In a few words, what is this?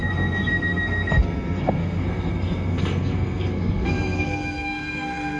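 electric train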